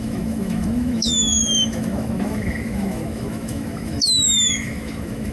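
Male red-winged blackbird calling twice, about three seconds apart. Each call is a sharp, downward-sliding whistle.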